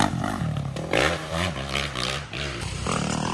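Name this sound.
dirt bike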